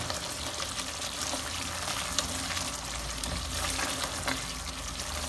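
Spatula stirring paneer cubes through thick, simmering masala gravy in a pot: faint wet stirring and sizzling, with a few light ticks against the pot.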